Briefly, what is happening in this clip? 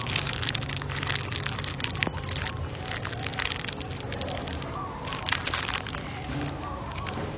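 A puppy chewing and pawing at a plastic wrapper, the packet crinkling in irregular bursts of sharp crackles, over a steady low hum.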